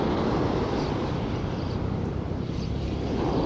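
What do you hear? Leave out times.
Ocean surf breaking and washing up a sandy beach, with wind rumbling on the microphone.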